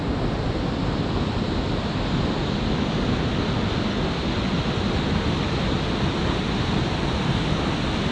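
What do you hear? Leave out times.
Steady rush of a waterfall, an even roar of falling water that does not change.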